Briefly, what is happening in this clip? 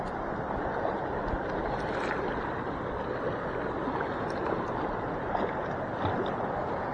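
Steady rush of lake water lapping at the shoreline, with a few faint clicks.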